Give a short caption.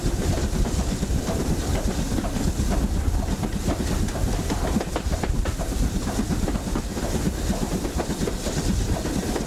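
Train hauled by a BR Standard Class 7 'Britannia' Pacific steam locomotive running along the line, heard from just behind the engine: a steady, loud mix of locomotive noise and carriage wheels on the rails.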